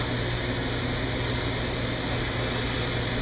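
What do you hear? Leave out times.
Steady hum and hiss of running machinery.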